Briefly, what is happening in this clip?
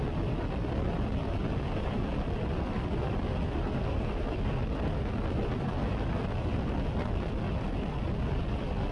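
Steady wind rush and road noise of a BMW K1600 GT motorcycle cruising at highway speed, with its inline six-cylinder engine running underneath, buffeting the action camera's microphone.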